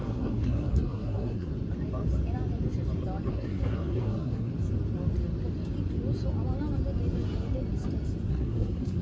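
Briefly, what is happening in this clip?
Vande Bharat Express electric trainset running at speed, heard inside the coach.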